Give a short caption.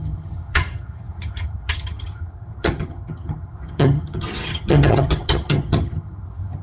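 Hand ratchet with a 17 mm socket loosening a seat belt anchor bolt: the pawl clicks in short runs.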